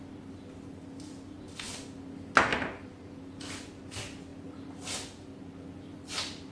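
Roe buck hide being pulled off the hanging carcass by hand: a series of short tearing sounds as the skin comes away from the flesh, the loudest and sharpest about two and a half seconds in.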